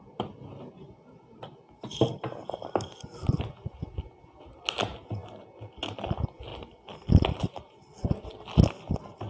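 Handling of a cardboard box in a plastic wrapper: irregular crinkles, crunches and taps, starting about one and a half seconds in and growing louder toward the end.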